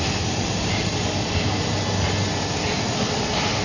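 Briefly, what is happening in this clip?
Steady factory machinery running noise.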